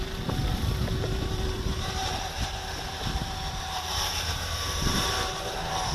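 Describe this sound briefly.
Radio-controlled model helicopter flying aerobatics overhead: its rotor and motor whine glides up and down in pitch again and again as it manoeuvres and passes.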